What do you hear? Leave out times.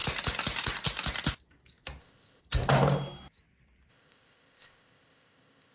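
Hands working on a desktop computer's parts during a deep clean: irregular clicks, knocks and scraping.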